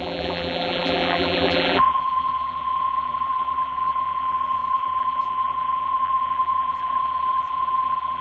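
Emergency Alert System activation on a TV broadcast: about two seconds of noisy static, then the single steady EAS attention tone starts and holds unbroken.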